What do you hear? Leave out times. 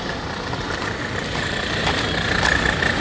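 Steady engine noise of an idling vehicle, with a low rumble and a faint steady high tone.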